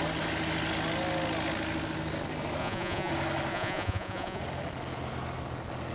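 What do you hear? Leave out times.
A steady engine drone under heavy wind noise on the microphone.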